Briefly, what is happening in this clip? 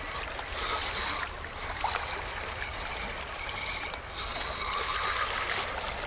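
Shallow water trickling and lapping among shoreline rocks, with the whir of a Losi Mini Rock Crawler's small electric motor and gears coming and going as it climbs.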